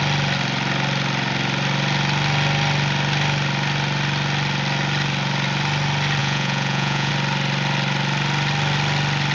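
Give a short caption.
Old Tossa motorcycle's engine idling steadily at a slightly raised throttle, running to charge its flooded lead-acid battery.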